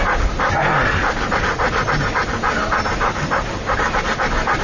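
Dog panting rapidly and evenly, out of breath from chasing a flirt-pole lure.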